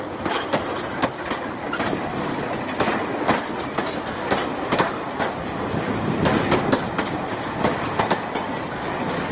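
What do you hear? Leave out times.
Narrow-gauge freight wagons rolling slowly past, wheels clacking and rattling over the rails in a dense, irregular run of clicks and knocks.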